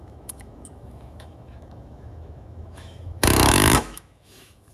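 Palm nailer driving a long nail in one rapid burst of hammering blows, about half a second long and very fast, about three and a half seconds in.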